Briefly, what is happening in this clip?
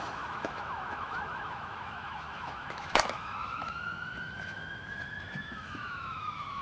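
An emergency vehicle siren wailing, its pitch rising and falling slowly.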